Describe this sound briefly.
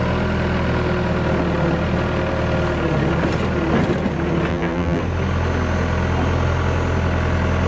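Heavy diesel engine idling steadily.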